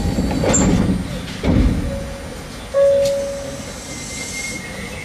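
Cabin noise inside an Osaka Monorail 2000 series car, a rubber-tyred straddle-beam monorail, with three heavy thuds about a second apart near the start, then short held tones over a steady low rumble.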